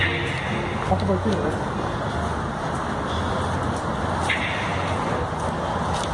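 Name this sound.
voices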